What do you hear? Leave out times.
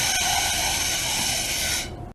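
Air rushing out of an inflated balloon through a drinking straw taped to its neck with duct tape.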